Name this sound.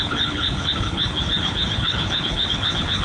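frog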